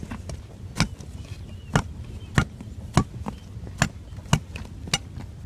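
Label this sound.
machete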